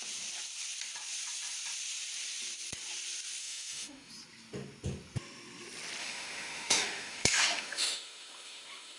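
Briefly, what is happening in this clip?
Chopped tomatoes and onion sizzling as they sauté in a metal wok, with a metal ladle stirring and lightly scraping the pan.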